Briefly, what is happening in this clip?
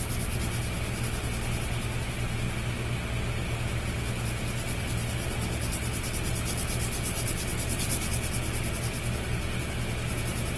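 Lamy Studio fountain pen with a medium nib scratching back and forth on paper as it hatches in an ink swatch, over a steady low hum.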